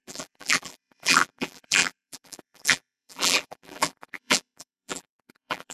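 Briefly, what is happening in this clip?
Close-up sounds of a person eating rice and fish curry by hand.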